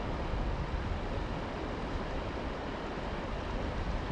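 Steady rushing of a fast river current over rocks, with wind rumbling on the microphone.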